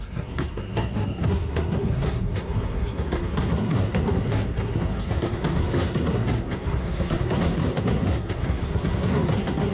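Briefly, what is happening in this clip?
NYC Subway R160 train pulling out of a station past the platform. The rumble builds as it gathers speed.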